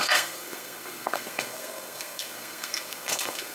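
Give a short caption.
LEGO plastic parts clicking and clacking as the Voltron model's sword and arm pieces are handled and fitted together. A handful of separate sharp clacks comes at uneven intervals.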